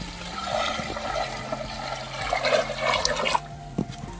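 Water poured from a plastic bucket into a metal basin of raw chicken pieces to wash them, a steady splashing pour that stops about three and a half seconds in, followed by a couple of light knocks.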